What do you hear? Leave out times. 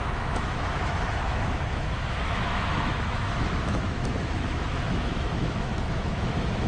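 Steady low rumble of travel noise from a moving vehicle.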